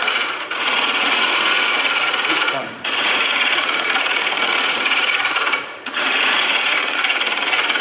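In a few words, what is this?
wood lathe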